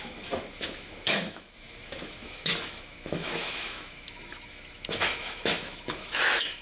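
Metal tools and steel being handled at a blacksmith's anvil: several sharp metallic knocks and clanks at irregular intervals, with a rougher scraping clatter near the end.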